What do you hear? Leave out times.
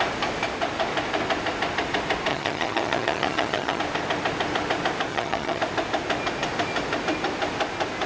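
Water rushing over a dam spillway, with a rapid rhythmic mechanical knocking from an excavator working at the foot of the dam.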